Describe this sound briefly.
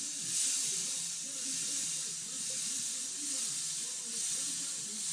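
Airbrush spraying paint in a steady hiss of air that swells and eases with each stroke of the lettering.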